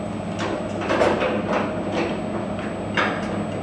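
Irregular metal clicks, knocks and scrapes from hands setting up a small metal-cutting bandsaw and the aluminum bar stock clamped in its vise. The saw itself is not running.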